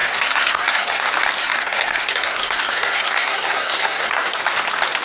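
Audience applause: many people clapping in a hall, steady throughout, dying away near the end.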